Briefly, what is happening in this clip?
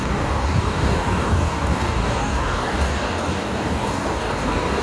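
City street traffic with cars passing close.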